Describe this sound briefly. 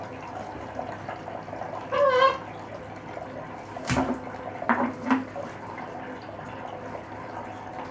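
Small indoor fountain trickling steadily, broken by irregular splashes as a green-winged macaw bathes in its basin, shaking her wings in the water.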